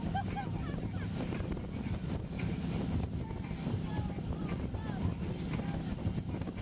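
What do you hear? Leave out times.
Tow boat's engine running steadily at speed, with wind buffeting the microphone and the rush of the churning wake.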